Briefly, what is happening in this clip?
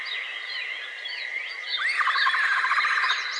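Wild birds chirping over a steady high-pitched tone.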